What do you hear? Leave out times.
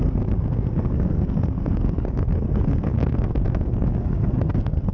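Steady wind buffeting on the microphone of a Triumph Tiger 800 XCx motorcycle at road speed, with engine and road noise underneath.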